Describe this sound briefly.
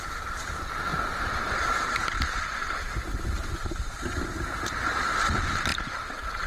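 Shallow seawater sloshing and splashing close to the microphone as a hand moves through it over a pebbly bottom. A heavy low rumble runs underneath.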